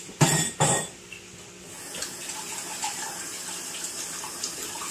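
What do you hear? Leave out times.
Kitchen tap running warm water into a stainless steel sink, filling a measuring cup.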